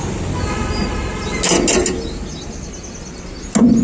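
Mahindra 475 DI XP Plus tractor's hand brake lever being worked by hand: a faint squeak, then a quick cluster of metal clicks from its ratchet about one and a half seconds in, and one loud clack near the end.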